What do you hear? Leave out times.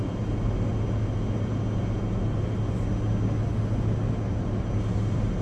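Biological safety cabinet's blower fan running with a steady hum.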